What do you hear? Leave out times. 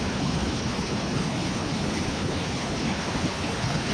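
Heavy North Sea storm waves breaking against and over a stone harbour pier: a continuous rush of surf and spray that holds steady throughout. Strong wind blows through it.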